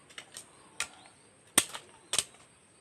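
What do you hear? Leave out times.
Machete chopping bamboo: about a dozen sharp, irregular strokes, some in quick pairs.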